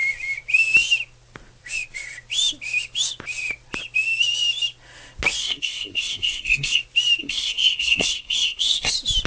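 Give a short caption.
A person whistling a wavering tune.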